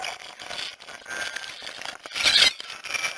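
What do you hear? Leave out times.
Garage work on a car engine bay, sped up many times over: a jumbled, rapid clatter of tools and parts clicking, knocking and scraping, with high squeals.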